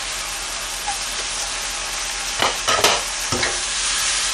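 Carrots, scallion and garlic sizzling steadily in hot oil in a frying pan while being stir-fried, with a utensil knocking sharply against the pan four times past the middle, the third knock the loudest. The heat is high enough that the cook decides to turn it down.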